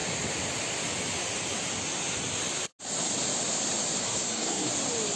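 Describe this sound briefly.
Waterfall and rocky cascades.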